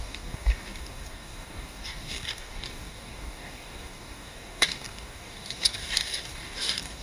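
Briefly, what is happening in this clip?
Scattered sharp clicks and short scuffing rustles.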